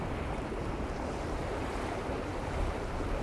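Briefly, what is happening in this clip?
Heavy wind over a lake shore, with small choppy waves lapping against the stones at the water's edge. The noise is steady and swells a little, with a low rumble of wind on the recorder's built-in microphones.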